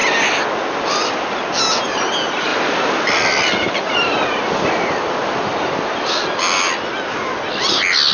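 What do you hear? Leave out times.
Gulls calling, black-headed gulls among them.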